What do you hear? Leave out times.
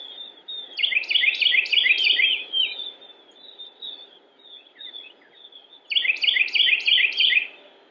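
Carolina wren singing.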